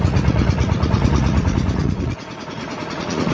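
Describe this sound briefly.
Small farm tractor's engine running under load with a fast, even chugging pulse.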